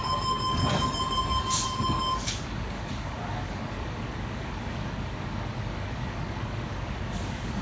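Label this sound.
train doors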